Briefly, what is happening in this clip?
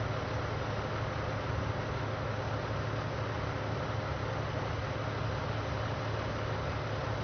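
A JR Central KiHa 85 series diesel railcar idling at a standstill, its Cummins diesel engines giving a steady low drone.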